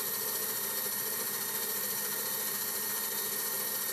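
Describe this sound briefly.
Metal lathe running with its cutting tool taking a continuous cut on a spinning metal workpiece, throwing off chips: a steady machining sound with a thin, high whine.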